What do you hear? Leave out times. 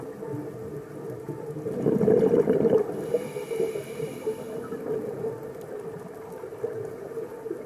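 Underwater sound of a scuba diver's breathing.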